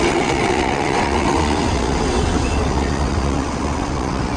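Road traffic at a city junction: a steady rumble of passing vehicles that slowly fades.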